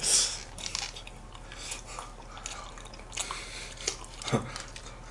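Soft eating sounds: ice cream spooned from small cups with plastic spoons and eaten, with a few faint scattered clicks and mouth smacks.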